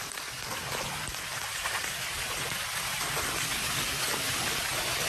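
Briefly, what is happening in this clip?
Steady rain falling on wet pavement, with a few sharp drops standing out.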